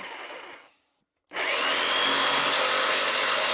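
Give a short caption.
Corded DeWalt 317 variable-speed orbital jigsaw cutting through an oak board, its motor whine running steadily with the blade chattering in the wood.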